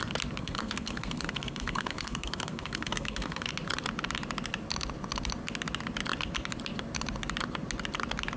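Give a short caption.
Continuous typing on a KBDfans D65 mechanical keyboard with a brass plate, Krytox-lubed Banana Split linear switches, GMK Red Samurai keycaps and foam in the case: a steady, dense stream of keystrokes with a few louder strokes scattered through.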